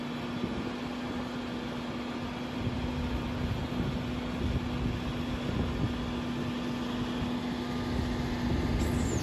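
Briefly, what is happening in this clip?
Diesel engines of a JCB telescopic loader and a tractor-drawn feed mixer wagon running, a steady engine drone with several louder swells as the loader lifts and tips silage.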